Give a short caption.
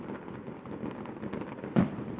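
Fireworks display.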